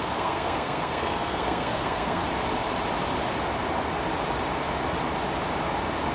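Steady rushing noise of restaurant kitchen equipment, even and unchanging.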